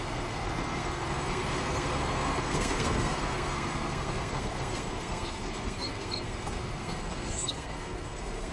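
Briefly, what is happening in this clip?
Caterpillar 3406 inline-six diesel of a Ford L9000 truck pulling the truck along, the engine note rising and falling as it drives.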